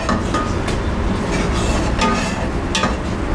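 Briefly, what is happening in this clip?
Hot desi ghee poured onto chickpea curry in a steel pot for a tadka, sizzling and spluttering steadily. The sizzle starts suddenly, with a few sharp metal clinks of a ladle against the pot.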